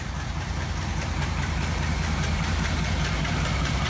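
ALCo 251C V16 turbo diesel engine of a WDP3A diesel-electric locomotive running as the locomotive rolls slowly past: a low rumble with a fast, even beat over it. It grows louder over the first second and a half, then holds steady.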